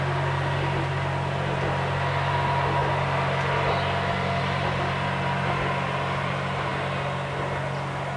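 Diesel railcar's engine running steadily, a low drone with a hiss above it, easing off slightly near the end.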